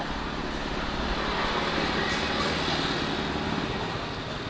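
Motor vehicle running close by, a steady engine and road noise that swells in the first second or two and then slowly fades.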